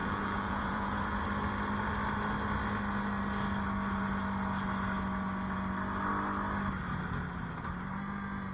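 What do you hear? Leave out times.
ATV engine pulling away and accelerating.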